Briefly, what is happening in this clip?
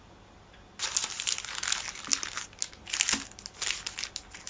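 Foil wrappers of Tunnock's Caramel Wafer four-packs crinkling as they are handled and restacked. The crackles come in irregular bursts.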